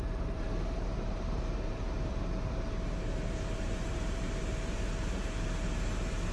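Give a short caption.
Helicopter in flight heard from inside the cabin: a steady, loud drone of rotor and engine with a constant whine running through it.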